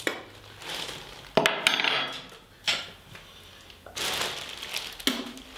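A plastic shopping bag crinkling and rustling as it is held up to the mouth, with gagging into it and a few sharp clicks, in separate bursts.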